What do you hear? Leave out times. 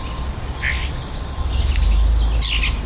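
Birds chirping and calling here and there, over a steady low rumble of background noise.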